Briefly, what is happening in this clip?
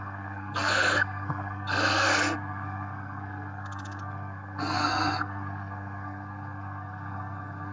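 Barn owl chicks giving harsh, hissing snore-like calls, the food-begging call of barn owl nestlings.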